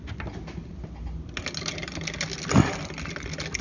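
Plastic action figures being handled and moved on a wooden table: a quick run of light plastic clicks and taps, with one heavier knock about three-quarters of the way through.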